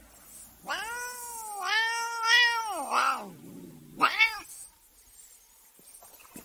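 A long-haired domestic cat gives one long, drawn-out meow lasting nearly three seconds that drops in pitch at its end, then a short meow about half a second later.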